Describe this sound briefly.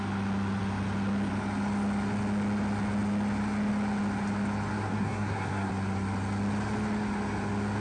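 CAT D6R XL crawler bulldozer's diesel engine running steadily as the dozer pushes dirt with its blade.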